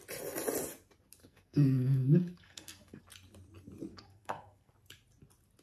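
Khao piak sen noodles slurped off chopsticks in two quick, hissing sucks. A short hummed 'mm' of enjoyment follows about one and a half seconds in, then soft chewing and small clicks as she eats.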